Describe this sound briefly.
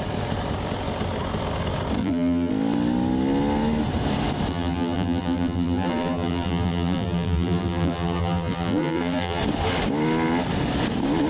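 Husqvarna dirt bike engine heard close up from the rider's position, running continuously and revving up and easing off again and again as it climbs through the gears: a rising note several times over.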